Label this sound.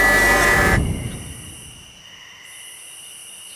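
crickets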